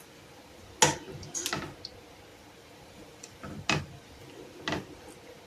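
A spatula stirring thick besan sheera in a nonstick pan, giving a handful of short, irregular clicks and taps against the pan.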